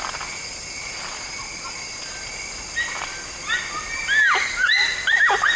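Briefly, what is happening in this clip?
A group of bonobos (pygmy chimpanzees) calling.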